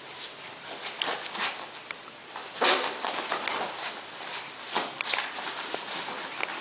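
Bedsheets rustling and scuffling as two damp Maltese dogs rub themselves dry and scramble about on the bed, in short irregular bursts with a louder scuffle about two and a half seconds in.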